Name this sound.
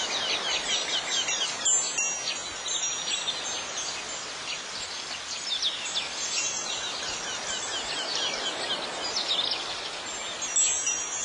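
wind chime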